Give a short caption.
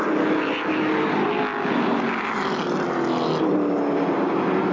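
Engines of several Thunder Truck race trucks running hard in a pack around a paved oval, their pitch repeatedly rising and falling as they lap.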